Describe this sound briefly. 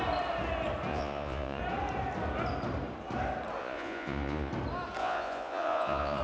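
Volleyball being struck during a rally, sharp hits echoing in a large indoor sports hall, under a voice talking and the murmur of the crowd.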